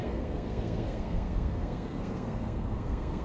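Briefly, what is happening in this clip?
Low, uneven outdoor rumble with no distinct event or tone.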